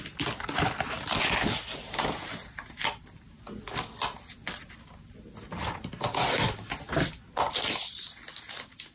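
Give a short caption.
Paper crafting at a desk: patterned paper and cardstock rustling and tapping, a pencil marking it, and a sliding paper trimmer cutting a strip.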